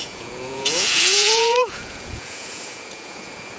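A 250 ml plastic Coca-Cola bottle being twisted open: a couple of sharp clicks as the cap's seal gives, then a hiss of escaping carbonation with a rising whistle. The hiss lasts about a second and stops abruptly as the cap comes free.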